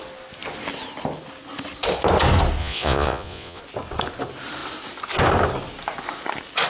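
Door shutting with a heavy thud about one and a half seconds in, then a second heavy thud about three seconds later, with lighter knocks and clicks between.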